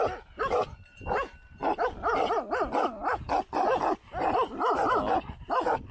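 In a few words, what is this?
dog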